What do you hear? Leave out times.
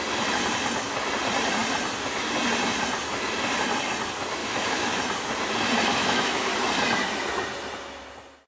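A passing train, wheels on rails.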